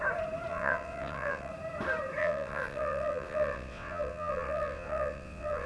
R. Casa Fidalga, Bordeira, Portugal - night ambience with dogs
the dogs of a nearby farm went crazy about something, some from the village responded
(Sony PCM D50, Primo EM172)